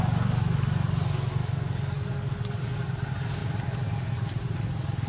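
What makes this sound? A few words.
vehicle engine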